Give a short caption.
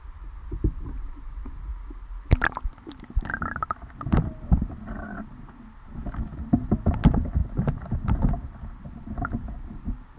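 Muffled sound from a waterproof action-camera housing as it is lowered through the water and settles on the bottom.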